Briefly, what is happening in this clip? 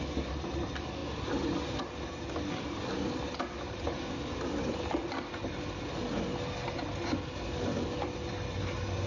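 Hollow-chisel mortising machine running, its electric motor giving a steady hum while the square chisel and auger bit are plunged into a wooden beam. Each plunge brings crunching and scraping as the bit chews out wood chips.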